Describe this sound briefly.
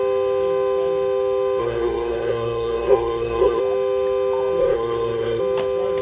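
A car horn sounding continuously.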